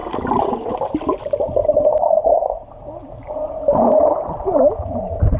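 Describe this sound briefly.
Muffled gurgling and bubbling of water heard through a camera held under the surface while snorkelling, with dull, wavering sounds in it.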